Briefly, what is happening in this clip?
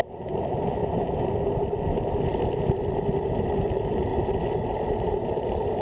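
Loud, steady rush of wind over a handlebar-mounted camera on a road bike coasting fast downhill.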